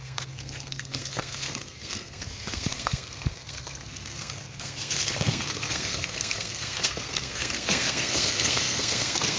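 Heliconia leaves and stems rustling and crackling as a hand pushes through them close to the microphone, growing louder and denser from about halfway in.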